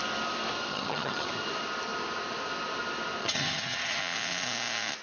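MIG welder laying a weld on the steel quarter panel: a steady hiss that turns harsher and brighter about three and a half seconds in, then cuts off abruptly near the end as the trigger is released.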